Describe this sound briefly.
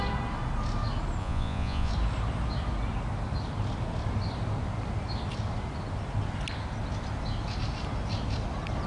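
Outdoor background sound: a steady low rumble with faint, scattered high chirps.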